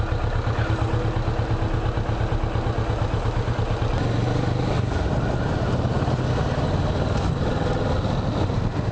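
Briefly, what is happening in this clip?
Kawasaki Vulcan S 650's parallel-twin engine running at low speed in traffic.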